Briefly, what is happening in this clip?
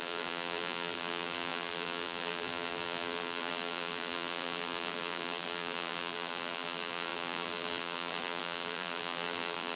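F-22 Raptor's jet engines idling: a steady rush of noise with a high, constant turbine whine that never changes.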